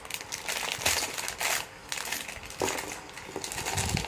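Clear plastic bag crinkling and small plastic Lego pieces clicking and rattling as they are shaken out onto a table, in many quick clicks.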